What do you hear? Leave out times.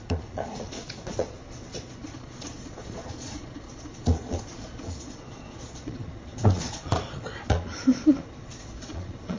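Scattered clicks, taps and knocks, a few of them sharp and loud, from metal feeding tongs holding a rat being moved about inside a snake's vivarium.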